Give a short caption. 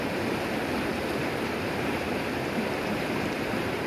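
Steady rush of a fast, shallow river running over rocks in whitewater rapids.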